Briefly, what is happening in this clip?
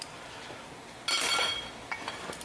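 Metal stock being handled at a steel bench vise: a few light clicks.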